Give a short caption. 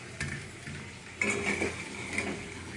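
Halved potatoes frying in oil in a pan with a steady sizzle, while a spatula scrapes and knocks against the pan at irregular moments as the fried potatoes are stirred and lifted out.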